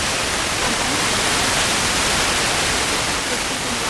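FM receiver hiss from a software-defined radio tuned to 65.74 MHz in the OIRT band: steady static with no station audible through it, the Sporadic-E signal faded into the noise. The hiss swells a little in the middle.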